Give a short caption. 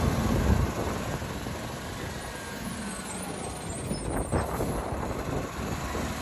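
Side-loader garbage truck's diesel engine running, speeding up while the automated arm lifts and empties a wheelie bin, with a few sharp knocks. The engine swells again later as the truck moves on and stops.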